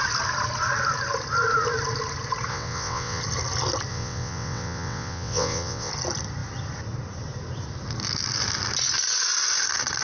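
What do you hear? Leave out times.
Water poured from a steel pot into an aluminium pressure cooker.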